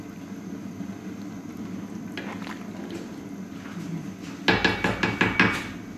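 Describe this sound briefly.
Wooden spatula knocking against the rim of a large aluminium cooking pot.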